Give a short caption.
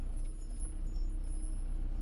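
Fiat Scudo camper van driving, its engine and road noise a steady low rumble heard from inside the cab.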